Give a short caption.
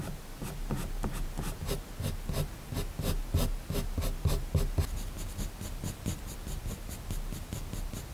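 Prismacolor colored pencil scratching across drawing paper in rapid, short hatching strokes.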